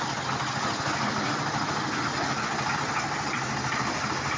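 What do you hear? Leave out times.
Kirloskar 15 HP single-cylinder diesel engine running steadily, driving a concrete mixer through a belt and pulley.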